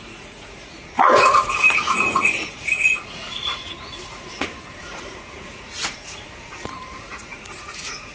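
German shepherd barking: one loud bark about a second in, followed by a quick run of barks lasting about two seconds.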